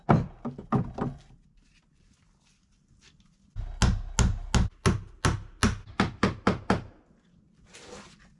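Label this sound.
hammer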